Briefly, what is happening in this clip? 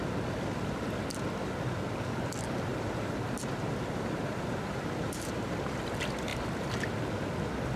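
Steady rushing of a flowing river or stream, with scattered faint clicks over it.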